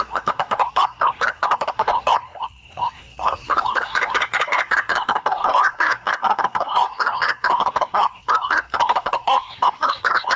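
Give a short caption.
White-breasted waterhen (ruak-ruak) calls: loud, rapid, repeated croaking notes in long runs, broken by short pauses a few times.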